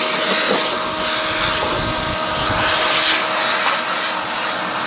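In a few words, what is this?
vacuum cleaner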